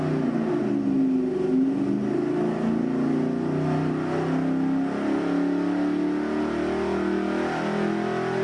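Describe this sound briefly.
Ford 347 stroker small-block V8 crate engine running on an engine dyno.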